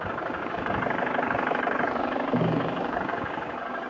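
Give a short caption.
Fiat Ducato camper van engine idling steadily.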